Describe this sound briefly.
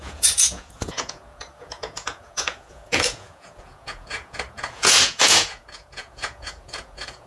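Metal spanners working the rear chain adjuster bolts on a 125cc motorcycle's swingarm as the adjusters are backed off.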